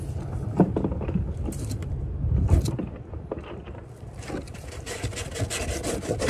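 Mustad 9-inch fillet knife cutting along a mullet's backbone, the blade rasping and clicking over the spine and rib bones in quick runs, thickest near the end.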